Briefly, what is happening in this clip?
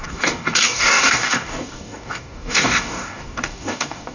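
Irregular light knocks, clicks and rustling.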